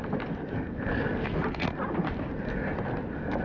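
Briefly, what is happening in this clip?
Handling noise on a plastic fishing kayak as a large Spanish mackerel is pushed down into the hull well: knocks and rubbing against the hull over a steady bed of wind on the microphone and water against the boat.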